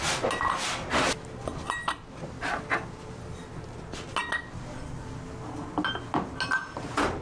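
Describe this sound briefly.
Metal baking molds and a perforated metal sheet tray clinking and scraping as baked egg breads are tipped out of the molds and set down: irregular sharp clinks, some briefly ringing, with short rubbing sounds.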